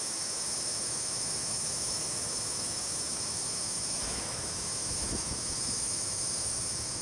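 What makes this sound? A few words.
model steam locomotive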